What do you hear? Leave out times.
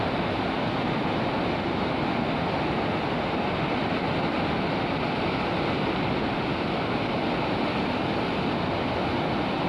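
Ocean surf breaking and washing over rocks: a steady, continuous rush of waves and churning foam, with no single crash standing out.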